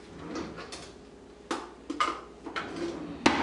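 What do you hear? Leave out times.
Large kitchen knife drawn through a handheld pull-through knife sharpener.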